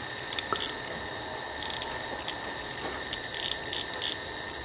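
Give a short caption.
Micrometer ratchet stop clicking faintly in short irregular runs as the thimble is turned by hand, checking how freely the spindle runs after its thread adjustment was tightened.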